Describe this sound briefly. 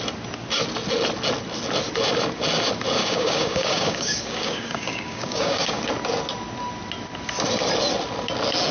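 Radio-controlled scale rock crawler working its way over rocks. Its small electric motor and gears whir in short spurts, while the tyres and chassis scrape and click irregularly against the stone.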